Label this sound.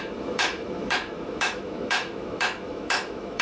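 hammer and anvil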